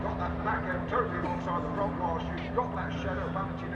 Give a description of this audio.
500 cc motorcycle race ... part one ... Starkeys ... Donington Park ... the race and all associated noise ... Sony ECM 959 one point stereo mic to Sony Minidick